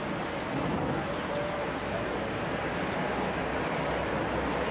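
Steady outdoor background noise with a low hum underneath, and a couple of faint high bird chirps.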